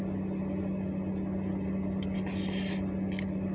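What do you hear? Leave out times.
A steady, even machine hum.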